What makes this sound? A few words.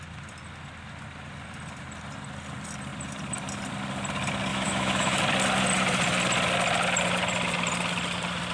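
microlight engine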